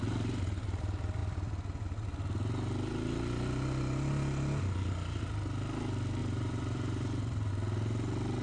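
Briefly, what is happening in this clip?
Honda ATV's single-cylinder four-stroke engine running at trail speed.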